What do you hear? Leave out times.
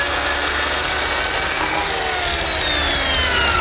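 Electric right-angle grinder with a wire wheel scrubbing rust off a steel shovel blade: a steady high motor whine over scratchy brushing noise.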